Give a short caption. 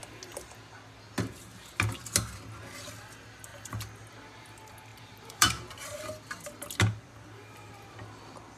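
Metal spoon scraping and clinking against a stainless steel pot as cooked pork pieces are spooned out into a pan.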